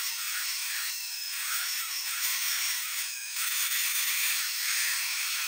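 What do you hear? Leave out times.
Jeweler's rotary handpiece spinning at high speed on a silver chain ring: a high whine that wavers in pitch as the bit bears on and eases off the metal.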